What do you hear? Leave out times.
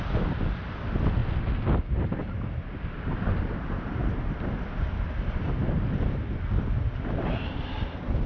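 Wind rushing over the microphone of a moving bicycle's action camera, a continuous low rumble with many short gusts and knocks.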